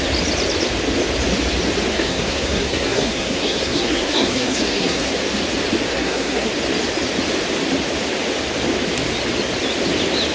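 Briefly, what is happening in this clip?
Creek water running steadily.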